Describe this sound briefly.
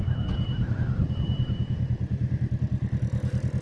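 Kawasaki motorcycle engine running while being ridden, a steady low pulsing at easy speed.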